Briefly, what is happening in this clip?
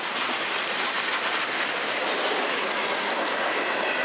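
A freight train's cars rolling past at a grade crossing: the steady rumble and clatter of steel wheels on the rails.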